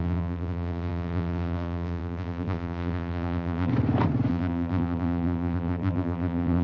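KTM enduro motorcycle engine running steadily, its pitch rising a little about three and a half seconds in.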